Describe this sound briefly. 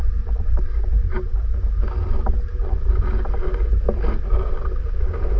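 Underwater sound through a GoPro HERO9's microphone while snorkeling: a heavy low rumble of moving water with a steady faint hum and scattered sharp clicks throughout.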